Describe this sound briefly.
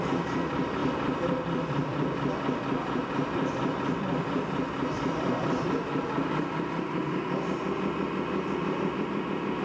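Diesel engine sound of a 1:8 scale model truck running steadily at idle.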